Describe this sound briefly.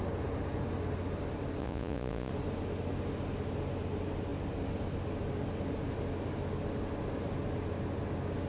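Ship's engine and machinery running, a steady low drone with a strong hum and a faint high hiss above it.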